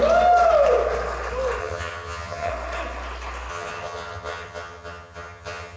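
A small church congregation clapping in applause, loudest at first and dying away over a few seconds. A voice calls out briefly near the start.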